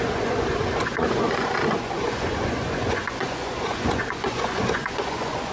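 Spartan Electric Arctic Aire all-metal three-blade box fan running with a steady rush of air. A scattering of sharp, irregular clicks sits over it, the loudest sounds here.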